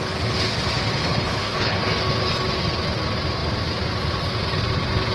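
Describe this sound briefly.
Locomotive-hauled passenger train approaching and passing, its rumble growing steadily louder, with a steady thin squeal from the wheels on the rails.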